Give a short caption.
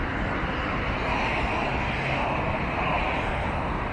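Road traffic: car engines and tyres running along a city street in a steady wash of noise.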